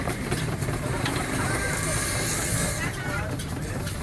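A steady low engine-like rumble under faint background voices, with a brief high hiss about two seconds in.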